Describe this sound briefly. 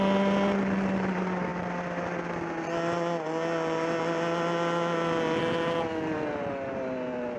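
TKM 100cc two-stroke kart engine at racing speed, heard on board.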